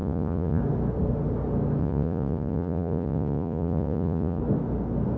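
Steady low rumble with a hum, and one dull knock about two seconds in.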